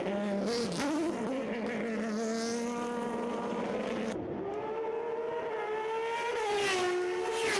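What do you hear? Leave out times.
Several Turismo Carretera race cars' engines at full throttle as the field pulls away, each revving up and shifting through the gears again and again, with more cars passing.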